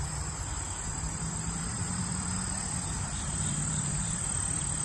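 Steady high-pitched insect chorus, unbroken throughout, over a low rumble.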